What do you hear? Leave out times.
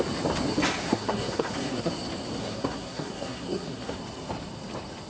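Vale of Rheidol Railway No. 8 Llywelyn, a narrow-gauge steam side-tank locomotive, running past close by, its wheels clicking over the rail joints.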